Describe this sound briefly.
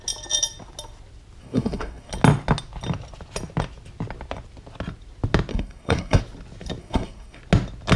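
Irregular knocks and clicks of a black metal backrest mounting bracket being handled and pressed into place against a motorcycle's plastic seat pan.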